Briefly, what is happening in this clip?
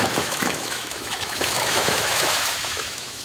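Water from a garden hose spraying and splashing onto the pavement.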